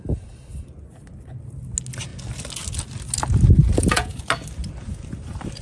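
Handling noise from an air-hose tire inflator being brought to a truck's valve stem: scrapes, crunching on gravel and a few sharp clicks. It begins about two seconds in, with a dull bump near the middle.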